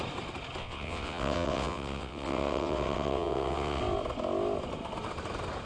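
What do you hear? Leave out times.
A motor vehicle running steadily, its engine pitch rising and falling now and then.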